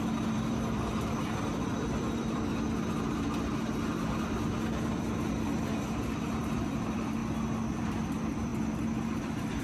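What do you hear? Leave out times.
Waste-fiber needle punching felt production line running.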